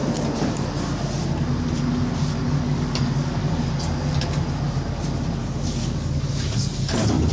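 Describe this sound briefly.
ThyssenKrupp traction elevator heard from inside the car: scattered clicks.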